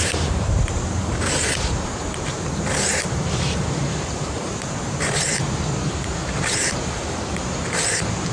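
Wind rumbling on the microphone, with short rustling scrapes about every second and a half.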